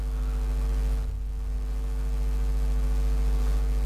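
Steady electrical mains hum picked up in the microphone recording: a constant low buzz with no other sound.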